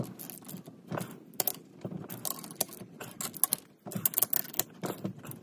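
Hand ratchet wrench with a 13/16-inch socket clicking in short irregular runs as the ring gear bolts are snugged down on a differential carrier, with a brief pause about four seconds in.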